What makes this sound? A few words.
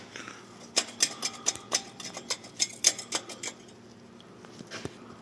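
ratchet wrench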